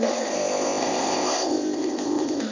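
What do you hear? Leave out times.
Kitfox bush plane's Rotax engine and propeller running loud and steady.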